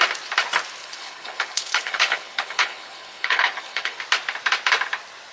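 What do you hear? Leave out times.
Hands working small parts: a run of light clicks, taps and rustling as a small cover is fitted and screwed back on.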